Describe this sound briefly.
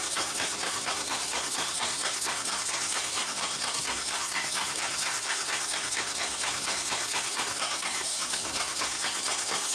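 BSP 700 pneumatic (air-driven) piling hammer backdriving a steel sheet pile.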